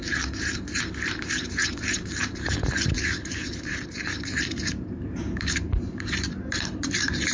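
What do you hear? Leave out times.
Metal spoon stirring a thick, sticky glue-and-paint slime mixture in a stainless steel tumbler.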